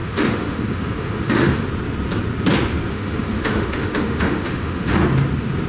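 Hands working rubber oil-cooler hoses and fitting a small clamp around them: several sharp clicks and rubbing sounds, spaced irregularly.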